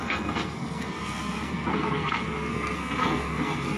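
Tata Hitachi EX200LC hydraulic excavator's diesel engine running steadily under working load, with a few brief sharper sounds over it.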